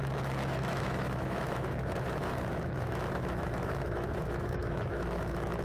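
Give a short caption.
Tunnel race boat's outboard engine heard from onboard, with wind and water noise.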